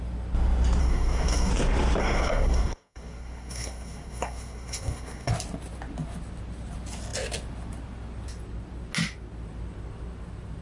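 Rustling handling noise for a couple of seconds that cuts off, then scattered light clicks and taps, and one sharp click about eight and a half seconds in from a hand lighter struck to light a candle.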